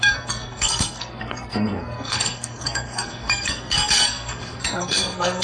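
Cutlery clinking and scraping on a plate as someone eats: a string of irregular sharp clinks, the loudest about four seconds in.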